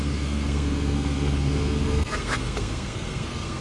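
Toyota AE86 Sprinter Trueno's engine running at low, steady revs as the car rolls slowly, a low even drone. It cuts off abruptly about two seconds in, leaving quieter distant engine and road noise with a few light clicks.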